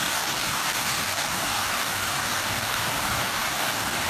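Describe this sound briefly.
Large fountain's water jets, a tall central spout and a ring of arcing jets, falling and splashing into the basin: a steady hiss of falling water.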